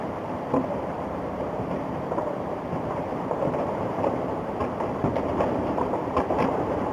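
Distant fireworks or firecrackers going off as scattered sharp pops at irregular intervals, over a steady rushing background noise.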